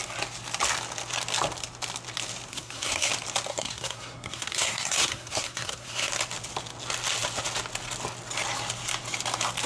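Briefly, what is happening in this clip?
Plastic packaging crinkling and rustling in irregular bursts as it is handled and opened, over a steady low hum.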